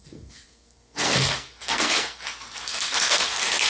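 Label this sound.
rustling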